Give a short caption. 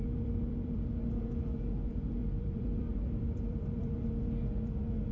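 Cabin noise of a Boeing 737-700's CFM56-7B24 turbofan engine and the airflow, heard from a window seat behind the wing during the descent to land.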